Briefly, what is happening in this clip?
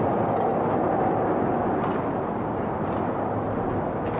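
Steady road and engine noise of a car driving, with a few faint ticks.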